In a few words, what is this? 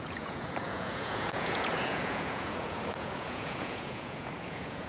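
ocean waves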